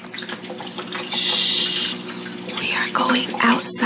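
A woman whispering close to the microphone, with a long hushing hiss about one and a half seconds in and a sharp hiss just before the end, over a steady low hum.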